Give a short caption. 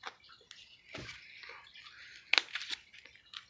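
Small seed packet being worked open by hand: faint crinkling and rustling with scattered small clicks and ticks.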